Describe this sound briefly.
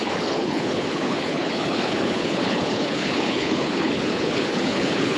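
Ocean surf washing steadily on the beach, with wind buffeting the microphone.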